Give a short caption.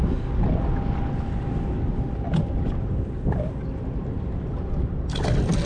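Wind buffeting the microphone on a small boat, a steady low rumble.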